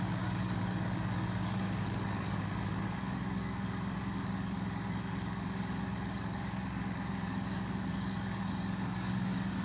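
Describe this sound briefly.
Diesel tractor engines, a John Deere and a Massey Ferguson, running steadily under load as they pull a laden sugarcane trolley stuck in wet mud.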